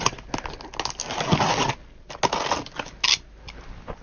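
Packing tape on a cardboard shipping box being slit and torn open, with cardboard scraping and rustling; a steady run of tearing for about two seconds, then scattered clicks and a short sharp rip near the end.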